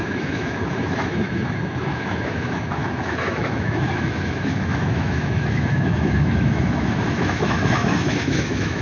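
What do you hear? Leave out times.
Freight train's open-top gondola wagons rolling past close by: steel wheels on rail making a steady low rumble with a few sharp clacks, over a steady high whine.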